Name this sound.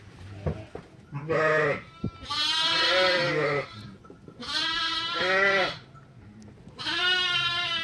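sheep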